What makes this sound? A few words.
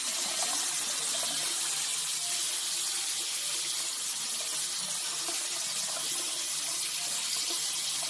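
water tap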